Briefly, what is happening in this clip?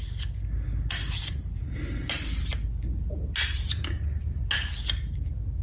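A small magnet stroked again and again along a steel screwdriver shaft to magnetize it.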